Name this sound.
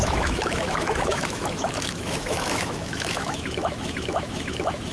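water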